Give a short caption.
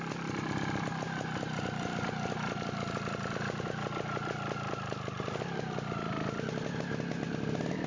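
Trials motorcycle engine running and being revved as the bike is ridden up a steep, rocky hillside section. The revs rise and fall with the throttle throughout.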